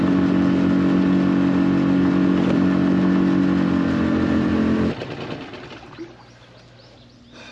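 Small tiller outboard motor on a mini boat running steadily under way at a constant pitch, then cutting off abruptly about five seconds in, leaving only a faint low hum.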